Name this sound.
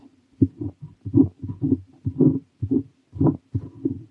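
fountain pen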